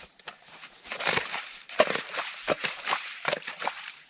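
Small snow shovel crunching and scraping through snow and slushy ice chips around a freshly augered ice-fishing hole, in a quick irregular run of strokes.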